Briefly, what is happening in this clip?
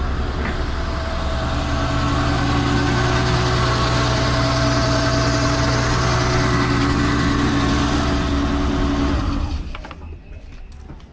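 BMW inline-six (M50/M52/S52 family) running on freshly installed and balanced individual throttle bodies, idling steadily.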